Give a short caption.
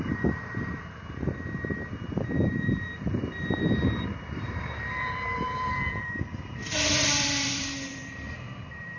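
Farm tractor's diesel engine running while a reverse alarm beeps steadily, as the tractor backs a loaded sugarcane trailer toward another for coupling.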